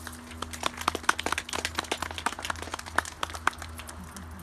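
A small audience clapping: scattered, irregular hand claps for about three and a half seconds, dying away near the end, over a steady low hum.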